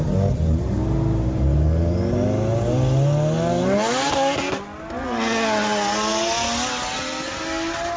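Lamborghini Huracán's V10 with a modified loud exhaust accelerating hard, heard from inside the cabin. The engine pitch climbs steadily for about five seconds, breaks briefly at an upshift, then runs on at high revs and eases off near the end.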